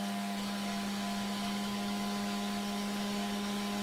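Steady electrical hum from the powered-up FPV video transmitter setup: one constant low tone with fainter higher tones above it and a light hiss.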